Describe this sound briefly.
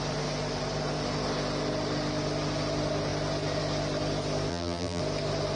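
Automatic pad printing machine line for erasers running, with its feeders and conveyor: a steady mechanical hum holding several constant tones under an even hiss.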